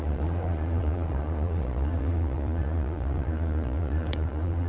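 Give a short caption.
Steady low rumble of an Amtrak GE P42DC Genesis diesel locomotive leading a passenger train as it approaches slowly.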